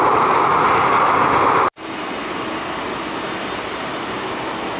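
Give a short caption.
Regional jets' turbofan engines at climb power passing overhead, loud and steady, with a thin high fan whine.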